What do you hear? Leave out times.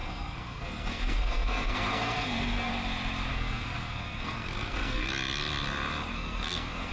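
Motocross bike engine revving hard, its pitch climbing and dropping again and again as the throttle is worked on and off.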